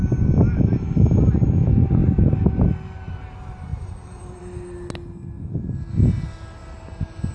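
The electric motor of a radio-controlled Vulcan model plane whines at a steady pitch as the plane climbs away on its maiden flight. Heavy wind rumble on the microphone covers the first three seconds. A single sharp click comes about five seconds in.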